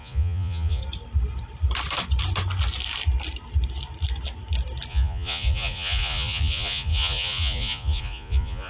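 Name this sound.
plastic packaging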